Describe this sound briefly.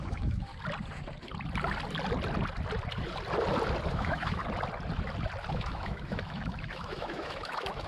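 Water splashing and sloshing as a hooked eel-like fish thrashes at the surface, with wind buffeting the microphone.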